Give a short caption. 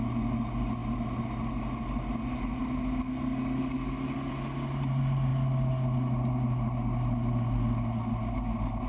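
Spec Racer Ford race car engine running hard through the lap.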